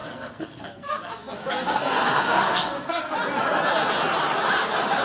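Studio audience laughing and chuckling, a spread-out crowd laugh that dips about half a second in and swells again from about one and a half seconds in.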